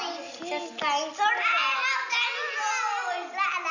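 Young children's voices talking in high pitch, with one long, drawn-out vocal sound in the middle; no words are made out.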